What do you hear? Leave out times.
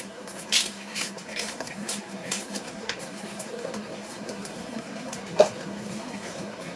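Two people eating doi fuchka, yogurt-filled puri shells: wet, squishy chewing with crisp crunches and short clicks of the shells breaking, over a steady low hum.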